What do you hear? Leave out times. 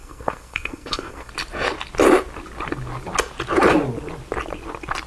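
Close-up mouth sounds of a person biting and chewing braised pig's trotter.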